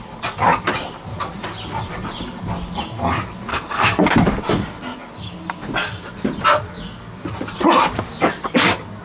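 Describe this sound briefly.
Small black-and-white dog barking in a play fight with a person's hands, in short irregular bursts.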